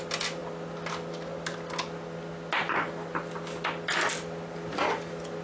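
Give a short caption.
Scattered light clicks and taps of a screwdriver and small screws on a PlayStation 4's plastic chassis as screws are taken out.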